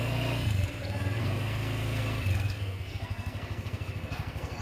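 Small motorcycle or scooter engine running close by. It is loud for the first two and a half seconds, then settles to a softer, even idle putter.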